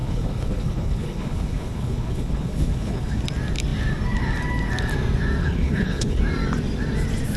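A bird calling a run of short repeated notes, about two a second, starting a few seconds in, over a steady low rumble.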